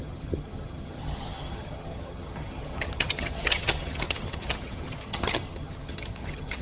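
Sheet of paper being handled, rustling and crinkling in a run of short, irregular crackles from about two and a half seconds in. Near the start, two faint brief squeaks of a marker on a whiteboard.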